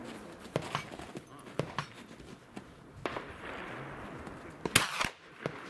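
A single loud gunshot from a shouldered over-under gun about five seconds in, with a short echo after it. Several fainter sharp cracks come before it.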